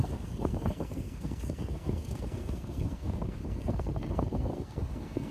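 Wind buffeting the microphone: a low, fluttering rumble that rises and falls in irregular gusts.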